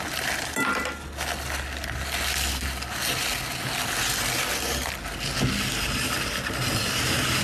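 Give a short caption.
Wheat biscuits being crushed in a hand-cranked metal meat grinder: a steady dry crunching and scraping as the auger grinds them down.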